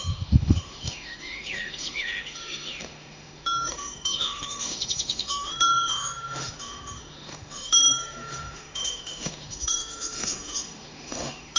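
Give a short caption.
Cowbells on grazing cows ringing on and off, a clear bell note that starts up again each time the animals move their heads. Small birds chirp and sing now and then.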